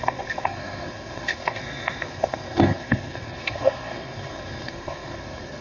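Hands working at a craft table: light taps, rubs and paper rustles as card and a paint-smeared plastic sheet are handled, with one sharp knock about two and a half seconds in.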